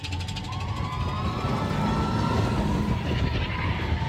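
Big Thunder Mountain Railroad mine-train roller coaster running along its track: a loud low rumble with wind buffeting the microphone, a brief rapid clatter at the very start, and a steady high squeal that rises slightly about half a second in and holds.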